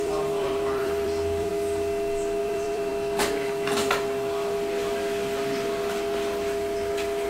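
A printer running as it prints a page, giving a steady, even-pitched hum. Two sharp clicks about half a second apart come near the middle.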